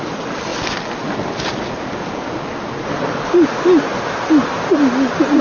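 Short, low hooting calls, repeated several times from about three and a half seconds in, over a steady hiss.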